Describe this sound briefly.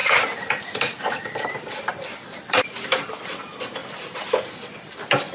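Metal pipe clamps clicking and knocking as they are slid along the pipe, set against the edge of a wooden panel and tightened by hand, with scattered sharp clicks.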